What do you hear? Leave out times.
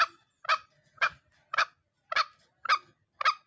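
Green junglefowl lure call.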